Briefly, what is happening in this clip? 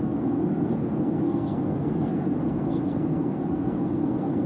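Boeing 737-800 cabin noise in flight: a steady, even drone of engines and airflow heard from a window seat over the wing.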